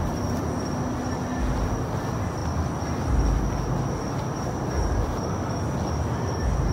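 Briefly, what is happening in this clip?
Insects trilling: a steady, high-pitched note with no break, over a low rumbling background.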